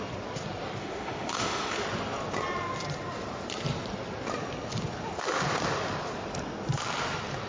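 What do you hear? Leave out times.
Badminton rackets striking a feather shuttlecock in a doubles rally.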